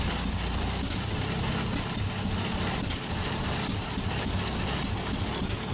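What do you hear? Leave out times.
1921 Rumely OilPull tractor's kerosene-burning engine running, a rapid uneven knocking over a low rumble.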